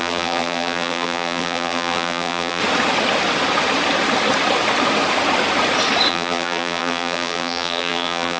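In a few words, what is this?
stream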